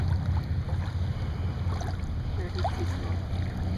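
Steady low wind rumble on the microphone over shallow water, with a few faint small water sounds as a hooked fish is drawn in near the surface.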